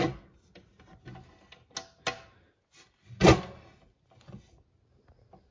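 Knocks and clacks of a solar inverter's casing and front cover being handled and swung open, a handful of separate knocks with the loudest about three and a half seconds in.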